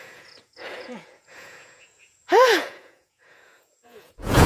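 A cyclist breathing hard, quick regular breaths with a voiced gasp about halfway through, then a loud rumbling burst of noise near the end.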